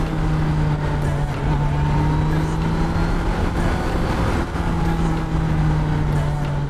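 Kawasaki Z900's inline-four engine running at a steady cruising speed, a constant even hum, under heavy wind rush on the microphone.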